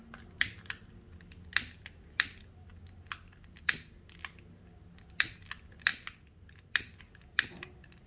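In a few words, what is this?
lighter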